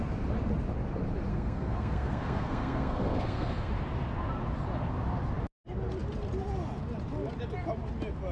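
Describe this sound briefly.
Wind buffeting the microphone outdoors as a steady low rumble, with a few light clicks as a cardboard box and the appliance packed in it are handled.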